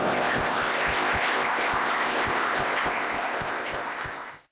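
Audience applauding: dense, steady clapping that thins out and then cuts off abruptly about four and a half seconds in.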